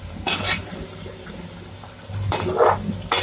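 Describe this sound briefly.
Round pieces of bread deep-frying in hot oil in a kadhai, the oil sizzling steadily.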